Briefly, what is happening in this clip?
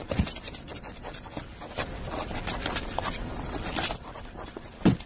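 Wet cement mortar being worked by hand and with a small trowel: scraping, patting and rubbing, with scattered short knocks.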